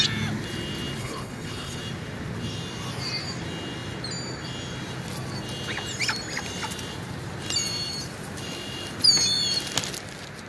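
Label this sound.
gull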